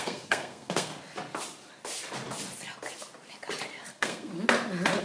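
Phone handled close to its microphone: a run of knocks, taps and rubbing, with brief voices about five seconds in.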